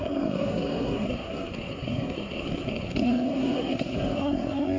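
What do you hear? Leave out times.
Dirt bike engine running under throttle while riding.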